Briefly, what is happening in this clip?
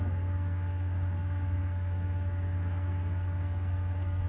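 Steady low electrical hum, mains hum picked up by the recording setup.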